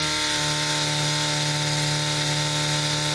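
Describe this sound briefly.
Supercharged 999cc five-port A-series engine running under load on an engine dynamometer.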